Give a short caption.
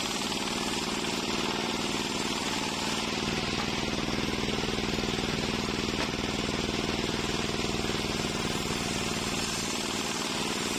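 Large table-mounted circular saw running steadily and ripping waru (sea hibiscus) timber, a constant hum under the hiss of the blade cutting.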